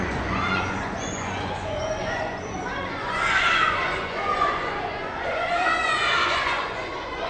Pl. des Écoles, Aix-les-Bains, France - C'est la récrée!
La cour de récréation de l'école du Centre en pleine effervescence, bientôt les vacances.